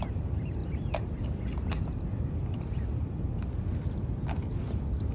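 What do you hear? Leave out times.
Birds chirping: many short, quick chirps that rise and fall, with sharp clicking calls, over a steady low background rumble.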